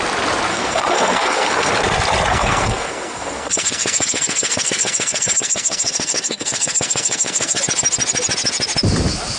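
Sea water surging and splashing against shoreline rocks. About four seconds in it gives way to a rapid, even pulsing with a high, beaded tone over it, which stops shortly before the end.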